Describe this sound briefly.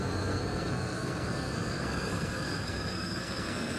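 Paxman Valenta diesel engine of an HST Class 43 power car working hard as the train accelerates away.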